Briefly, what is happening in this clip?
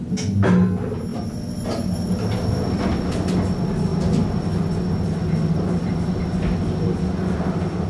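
KONE EcoDisc traction elevator.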